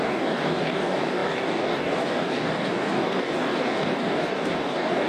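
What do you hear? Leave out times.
Loud, steady roar of a fire engine's diesel engine and pump running at high revs to supply hose lines at a house fire, with a constant low hum.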